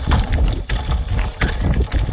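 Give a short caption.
Mountain bike riding over a rocky gravel trail: the tyres crunch over loose stones and the bike rattles with many sharp clicks and knocks, under a heavy, steady rumble of wind on the bike-mounted camera's microphone.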